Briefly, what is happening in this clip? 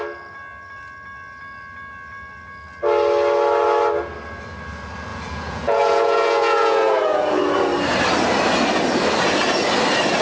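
Diesel passenger trains passing at speed, one after another, with the rumble and clickety-clack of the cars. Their multi-note air horns sound several times.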